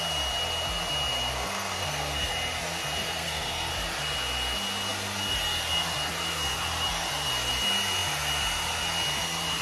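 A 1000-watt hot air brush (one-step hair dryer and volumizer) running steadily: an even rush of blown air with a thin, steady high whine from its fan. It sounds just like an ordinary hair dryer.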